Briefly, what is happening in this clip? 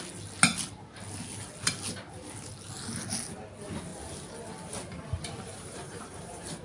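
Bare hands mashing boiled, grated potato on a stainless steel plate: soft squishing and rubbing.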